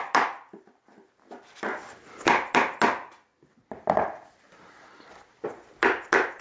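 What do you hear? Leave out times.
Laminate floor plank being knocked into place with a scrap piece of flooring used as a tapping block.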